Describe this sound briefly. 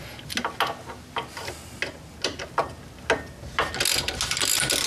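Socket ratchet clicking in repeated short strokes as it backs off the 15 mm side of a T50 Torx bolt on a steering knuckle, the other side held with a wrench.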